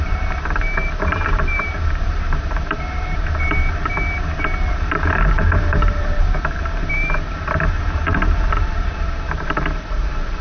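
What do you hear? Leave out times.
Wind rushing and buffeting over the microphone of a camera on a hang glider in flight, with scattered clicks and rattles. Over it runs a flight variometer beeping in quick short tones whose pitch steps up and down, the signal of the glider climbing in a thermal.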